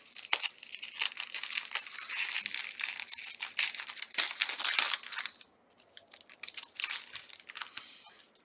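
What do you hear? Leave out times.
Trading-card pack wrapper being torn open and crinkled by hand.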